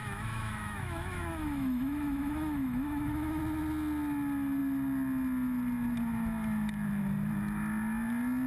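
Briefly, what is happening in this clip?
Racing motorcycle engine at high revs heard from the bike itself. Its note falls and climbs with throttle and gear changes.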